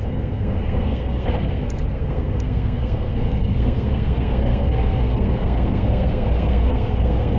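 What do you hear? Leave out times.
Cabin noise of the Hakutaka limited express electric train running at speed: a steady low rumble of wheels on rail with a hiss of running noise.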